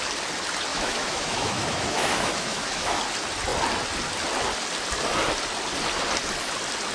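Running river water rushing in a steady wash, with several brief louder swells of splashing through the middle.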